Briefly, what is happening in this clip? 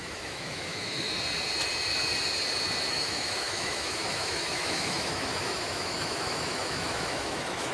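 Steady, even rush of a waterfall's water heard from further along the forest trail.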